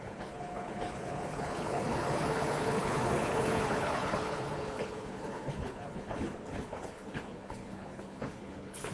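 Electric locomotive and its LHB coaches passing on the adjacent track. The sound swells to its loudest with a steady hum as the locomotive goes by about two and a half to three and a half seconds in. After that comes a rhythmic clickety-clack of wheels over rail joints as the coaches pass.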